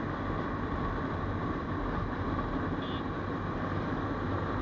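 Motorcycle cruising at about 70–75 km/h: steady wind rush and road noise on the bike-mounted microphone, with the engine running underneath.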